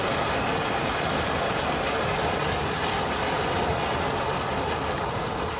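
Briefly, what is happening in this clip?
Pool bench spa jets running, water churning and bubbling over a steady pump hum.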